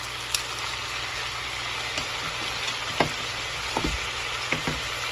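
Oil, onion and cabbage sizzling steadily in a cooking pot, over a steady low hum. A few short light knocks come through, about four times.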